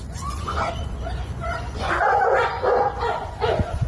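A dog barking, a run of short calls that starts faintly and is loudest from about two seconds in.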